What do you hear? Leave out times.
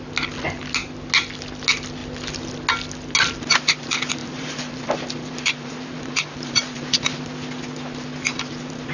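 Metal chopsticks clicking and scraping against a ceramic bowl as instant noodles are tossed with sauce: a string of irregular sharp clicks, over a faint steady hum.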